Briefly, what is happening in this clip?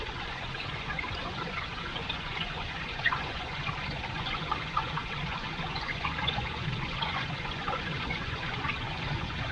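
Small woodland stream trickling over rocks and moss in a steady flow, with many tiny splashes and gurgles.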